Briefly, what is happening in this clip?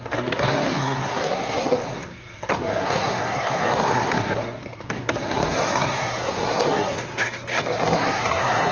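Skateboard wheels rolling on ramps.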